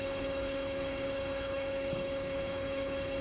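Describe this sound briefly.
Table-mounted router running with a steady high whine.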